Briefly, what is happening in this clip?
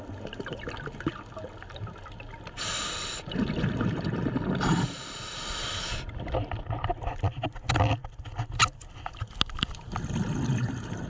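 Water gurgling and sloshing over a steady low rumble, broken by about half a dozen short bursts of hiss.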